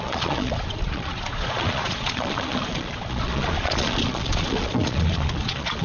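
Boat engine running at idle, with water slapping against the hulls and scattered short knocks and slaps throughout.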